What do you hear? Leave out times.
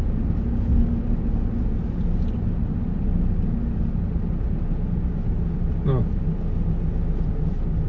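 Steady low rumble of a car driving at moderate speed through city streets, heard from inside the cabin: engine and tyre noise.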